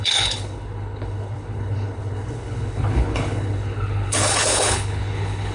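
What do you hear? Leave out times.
A metal spoon clinking and knocking against kitchen dishes and a blender jar.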